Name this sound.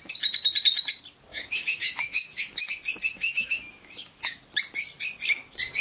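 cockatiel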